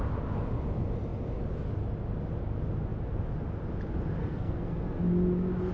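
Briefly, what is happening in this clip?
Steady low outdoor rumble of road traffic and wind on the microphone.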